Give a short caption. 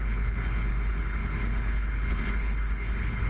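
An engine running steadily at a constant speed, with no revving or change in pitch.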